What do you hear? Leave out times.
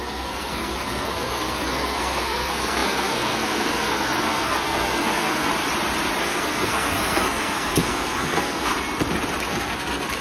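Ready-mix concrete truck running while concrete pours down its chute.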